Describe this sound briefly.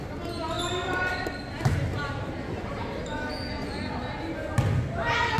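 Voices shouting and calling out in a gymnasium.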